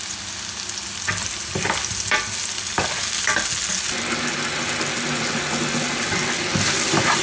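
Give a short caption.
Sliced mushrooms and halved cherry tomatoes sizzling in oil in a nonstick skillet, with a utensil stirring and clicking against the pan now and then.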